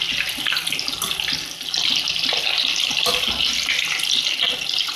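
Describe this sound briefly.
Marinated chicken pieces deep-frying in hot oil in a metal kadai on a low flame, a steady sizzle with dense crackling.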